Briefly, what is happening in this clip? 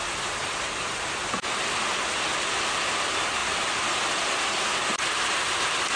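Soaked grated coconut being squished and squeezed by hand, with coconut milk trickling and splashing through a plastic strainer into a steel pot, and a few sharp clicks and knocks.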